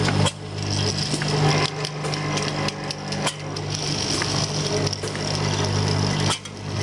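Automatic bottle filling and capping machine running: a steady motor hum under rapid, irregular clicking and clattering of its moving parts. The sound dips briefly about half a second in and again near the end.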